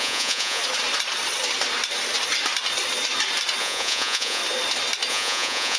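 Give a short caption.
Skew rolling mill for steel grinding balls running while it rolls a red-hot steel bar: a loud, steady hissing machine noise with frequent small clicks and knocks throughout.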